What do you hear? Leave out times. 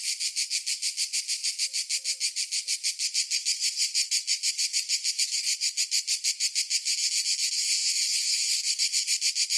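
Cicadas calling in a continuous chorus: a high-pitched buzz that pulses rapidly and evenly without a break.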